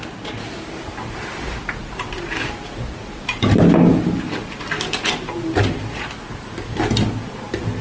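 Pieces of peeled cardoon stalk dropped by hand from a plate into an aluminium cooking pot: soft knocks and clatter against the pot and on the food already in it. The loudest clatter comes about four seconds in, with a few lighter knocks after it.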